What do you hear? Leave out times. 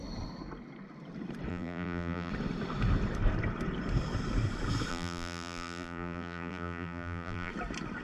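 Underwater scuba sound: a diver breathing through a regulator.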